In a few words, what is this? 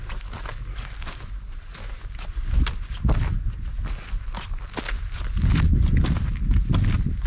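footsteps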